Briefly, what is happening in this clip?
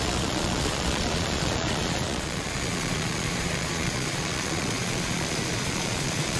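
Steady rushing and splashing of a small waterfall pouring over rock into a pool.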